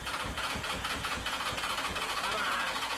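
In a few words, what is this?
engine starter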